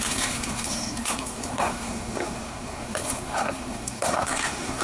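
Soft, scattered clicks and light scrapes of a spoon scooping grated cheese from a plastic container and sprinkling it over a lasagna in a foil pan, with a few sharper ticks about one and a half and three and a half seconds in.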